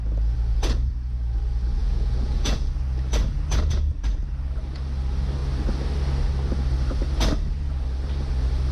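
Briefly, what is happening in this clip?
Jeep Wrangler engine running steadily at trail-crawling speed, with dozens of sharp knocks at irregular intervals, some in quick clusters. The knocking fits the banging the owner blames on an improperly installed Aussie lunchbox locker in the Dana 35 rear axle.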